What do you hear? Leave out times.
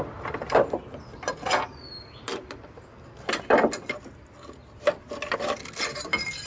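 Irregular metallic clinks and knocks as a bolted-on metal engine mount bracket plate is worked loose and wiggled up out of a crowded engine bay, knocking against the parts around it. The clinking comes in clusters with short quieter pauses.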